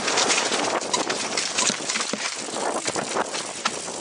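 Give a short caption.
Mountain bike descending a rough dirt trail, heard from a helmet-mounted camera: tyres crunching over dirt and stones with the bike rattling and clattering, many irregular sharp knocks as it rides over roots and rocks.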